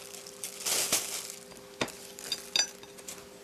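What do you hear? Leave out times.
A plastic bag rustling and a few light clicks and taps as a tray with a spatula and the bag is moved off a table.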